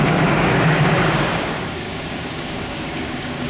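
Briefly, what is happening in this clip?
Alstom Citadis 402 trams running on their rails amid road traffic.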